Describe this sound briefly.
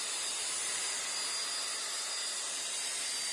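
Electric drill spinning a buffing pad, running steadily with a high motor whine over a rushing hiss, polishing a headlight lens with toothpaste.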